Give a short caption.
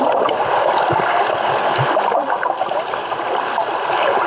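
Muffled rushing and gurgling of shallow sea water heard from a camera held underwater, swelling and fading irregularly.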